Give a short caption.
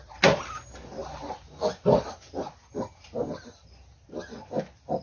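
Three-day-old piglets squealing and grunting as they are handled and given iron injections.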